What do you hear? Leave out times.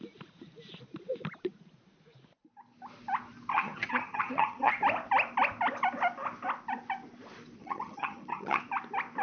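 A run of animal sounds: faint crackling display sounds of greater sage-grouse on a lek.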